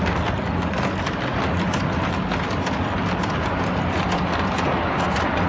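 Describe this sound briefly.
LGB garden-scale model trains running on the layout's track, giving a dense, irregular clicking over a steady hum.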